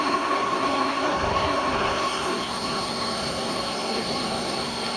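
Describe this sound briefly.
Star SR20R CNC Swiss-type lathe running through a program: a steady machine whine of several tones over fan-like hiss.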